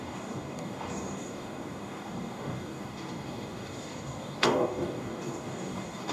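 Passenger train running along the line, heard faintly from a distance, with two sudden clanks that ring on briefly, about four and a half and six seconds in. Small birds chirp now and then.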